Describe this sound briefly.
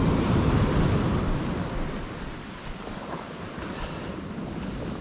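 Ocean surf breaking and washing up the beach, rising and falling in several surges of wash, with wind buffeting the microphone.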